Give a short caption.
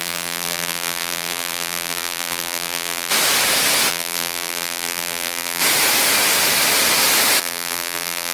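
Small waterfall splashing in thin streams down a rock face into a shallow pool: a steady, even rushing hiss.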